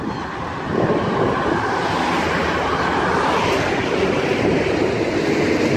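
Wind rushing over the microphone of a bicycle-mounted camera while riding along a road, a steady noisy rush that gets louder about half a second in.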